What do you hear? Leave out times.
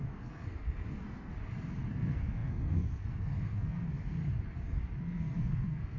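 Wind buffeting a handlebar-mounted action camera's microphone, with tyre rumble from a mountain bike riding fast on asphalt.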